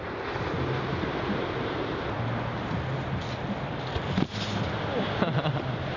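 Wind buffeting the microphone: a steady rushing noise, with one sharp click about four and a half seconds in.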